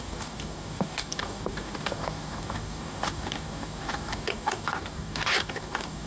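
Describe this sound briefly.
Irregular clicks, knocks and rustles of papers and small objects being handled at a desk.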